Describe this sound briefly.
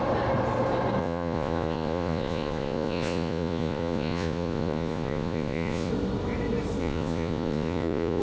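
MRT electric train running, heard from inside the carriage.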